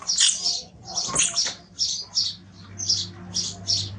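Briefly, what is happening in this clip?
Infant macaque crying with rapid, high-pitched squeaks repeated over and over while it is bathed.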